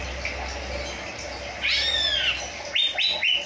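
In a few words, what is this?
leafbird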